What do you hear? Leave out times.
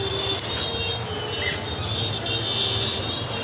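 Street traffic din with auto-rickshaw and other motor engines running.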